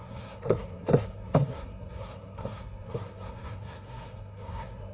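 Paintbrush strokes brushing gesso onto a canvas: a scratchy rubbing repeated about two or three times a second, the strokes in the first two seconds the loudest.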